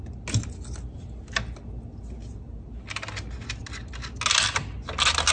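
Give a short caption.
Scattered plastic clicks and snaps of hands unclipping fuel-injector electrical connectors and handling a plastic engine cover, over a low steady hum.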